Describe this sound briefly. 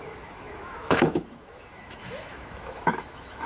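Heavy paving slabs being lifted and set down, knocking against each other.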